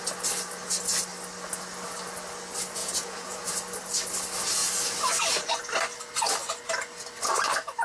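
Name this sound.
shower spray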